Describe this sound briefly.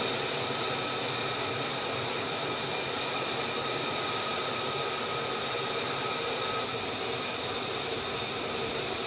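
Single jet engine of an F-35C running steadily at low power, a high whine over a broad rushing noise.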